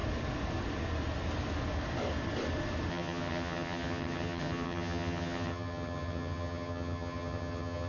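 Steady low machine hum with a faint held whine, like a kitchen fan, and two soft knocks a little after two seconds in. Near the end the hum drops abruptly to a quieter hiss.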